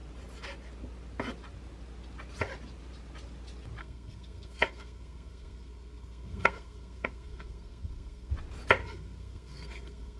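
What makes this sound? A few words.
knife chopping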